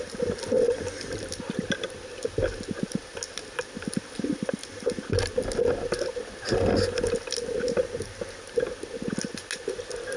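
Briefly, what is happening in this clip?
Underwater sound picked up through a camera housing.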